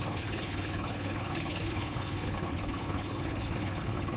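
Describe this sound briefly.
Hand tractor engine running steadily as it pulls its trailer, an even, unchanging engine sound.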